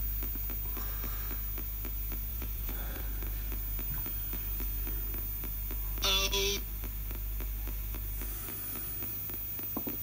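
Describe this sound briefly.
Spirit box radio scanning down the AM band: a steady hum and static hiss broken by rapid faint clicks as it jumps from station to station.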